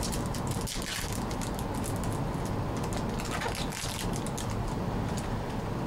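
Foil wrapper of a trading-card pack crinkling and tearing as it is opened by hand, in two short bursts: about a second in and again around four seconds.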